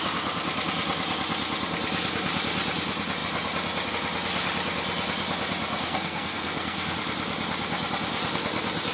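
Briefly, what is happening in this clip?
Belt-driven piston air compressor running steadily, its pump giving a fast, even chugging under a constant hiss.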